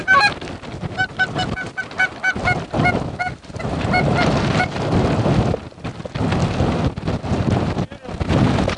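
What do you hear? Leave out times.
Lesser Canada geese calling as a flock flies in overhead.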